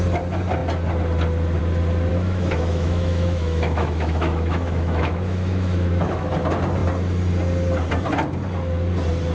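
Komatsu PC210 hydraulic excavator working: its diesel engine runs steadily under load with a steady whine over it, while the bucket digs and scrapes through sand, giving scattered clicks and knocks.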